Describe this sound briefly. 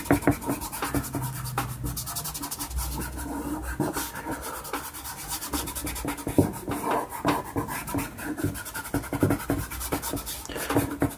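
Fingertips rubbing and smudging charcoal on drawing paper to blend it, a faint, irregular rubbing and scratching.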